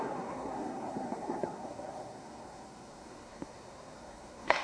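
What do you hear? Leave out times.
Fireworks going off: two spells of rapid crackling and sharp bangs.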